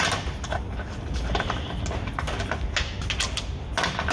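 Metal clicks and clinks of a hand-held socket turning wheel bolts into an alloy wheel hub, with louder knocks about a quarter second in and again near the end.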